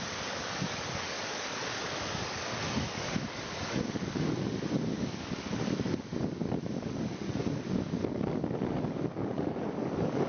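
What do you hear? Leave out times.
Waves on a lake shore breaking and washing over rocks in a steady surging wash, with wind buffeting the microphone.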